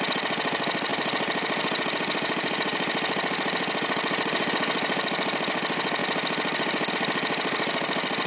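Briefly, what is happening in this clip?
1936 Briggs & Stratton Model WM single-cylinder engine running steadily at a constant speed with no load.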